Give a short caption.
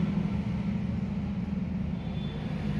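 Road traffic.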